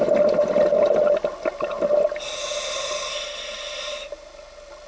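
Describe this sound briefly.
Scuba diver breathing through a regulator.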